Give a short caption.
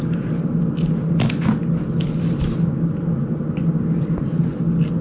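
Small metallic clicks and taps of a precision screwdriver and tiny screws being worked on an FPV drone's frame and motor mount, over a steady low hum.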